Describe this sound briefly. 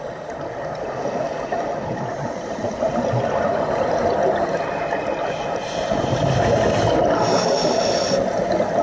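Underwater scuba diving sound.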